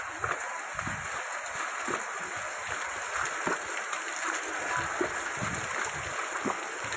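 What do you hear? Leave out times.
Wet outdoor water sound: a steady hiss with irregular splashes and drips, and scattered dull thumps of footsteps on a wet lane.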